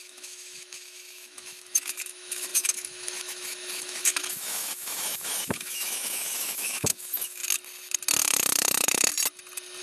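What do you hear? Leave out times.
Metal fabrication sounds cut together in short bursts: an angle grinder on steel, MIG welding and hammer blows on steel pipe and plate, starting and stopping abruptly, over a steady hum.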